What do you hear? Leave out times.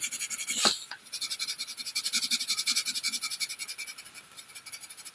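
Colored pencil scratching faintly on paper in stretches of short shading strokes, with a few brief clicks of the pencil or hand on the table.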